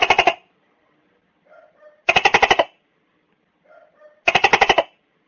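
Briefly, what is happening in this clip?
Tokay gecko calling.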